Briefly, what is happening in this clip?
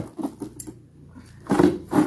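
Hand-washing laundry.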